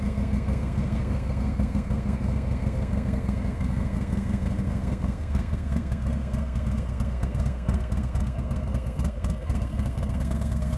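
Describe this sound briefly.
Harley-Davidson Heritage Classic 114's Milwaukee-Eight 114 V-twin running through a Rinehart exhaust, a steady low pulsing rumble at low speed.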